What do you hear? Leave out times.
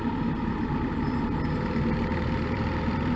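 Motorcycle engine running steadily at cruising speed, its pitch rising and falling gently as the throttle changes.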